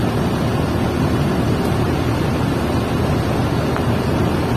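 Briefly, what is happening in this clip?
Diesel engine of a double-decker coach running as the coach manoeuvres slowly close by, growing gradually louder.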